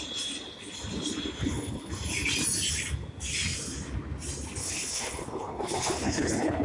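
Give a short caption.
Intermodal freight train of double-stack container cars rolling past, its wheels and cars rattling on the rails.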